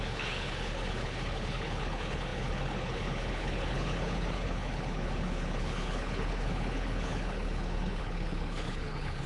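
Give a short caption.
Diesel engine of a Thaco Foland truck running steadily as the truck crawls along a rough dirt track under a heavy load of acacia logs.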